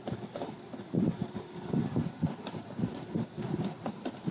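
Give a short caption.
Hand screwdriver driving a screw into a BMW front kidney grille.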